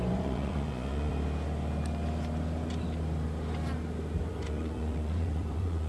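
A fly buzzing in a steady drone around a fresh buffalo carcass, with a brief drop in pitch as it comes in, plus a few faint ticks. A single sharp click right at the end.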